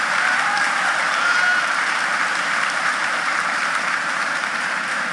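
Large audience applauding steadily, the clapping easing slightly near the end.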